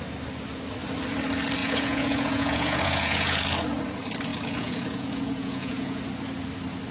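An engine running steadily, growing louder about a second in and passing by, its pitch dropping about four seconds in.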